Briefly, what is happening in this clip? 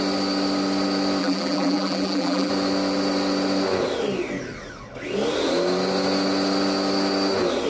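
Electric pressure washer's motor running with a steady whine.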